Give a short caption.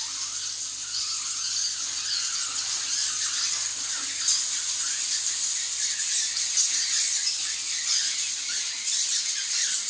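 Steady high hiss of water in a slab urinal's flushing plumbing, with a faint squealing edge.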